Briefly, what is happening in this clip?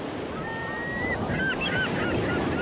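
Birds calling with short rising-and-falling notes over a steady wash of waves and wind at the shore.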